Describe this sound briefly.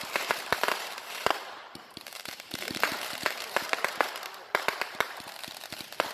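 Aerial fireworks going off in quick succession.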